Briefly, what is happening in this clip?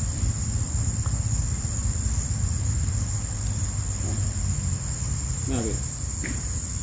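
Insects, crickets or cicadas, keeping up a continuous high-pitched drone over a steady low rumble.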